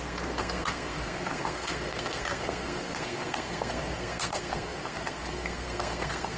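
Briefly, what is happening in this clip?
Scattered light clicks and taps of small metal fishing-reel parts being handled: the silver Gomexus power knobs and the reel handle they fit. The clicks come irregularly.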